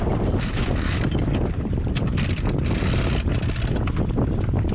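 Wind buffeting the microphone aboard a J24 sailboat under sail: a constant low rumble, with several stretches of hiss from water rushing along the hull.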